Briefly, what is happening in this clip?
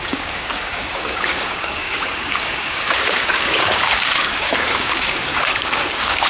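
A dog wading through a shallow, stony river, its legs splashing the water.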